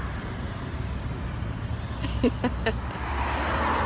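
Steady outdoor background noise, a low rumble with hiss, with a few short faint sounds between two and three seconds in.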